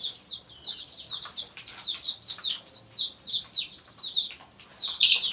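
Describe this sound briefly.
Chickens: a constant run of rapid, high chirps, each falling in pitch.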